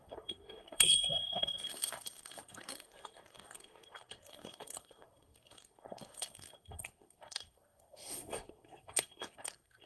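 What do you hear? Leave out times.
Close-up eating sounds: a person biting and chewing crunchy food, with many small irregular mouth clicks.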